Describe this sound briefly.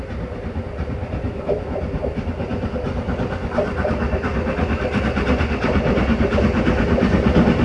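Steam train running on the line.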